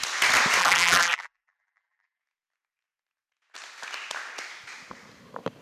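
Audience applauding for about a second and a half, cutting off abruptly into dead silence. Faint room noise returns a couple of seconds later, with a few small knocks and clicks.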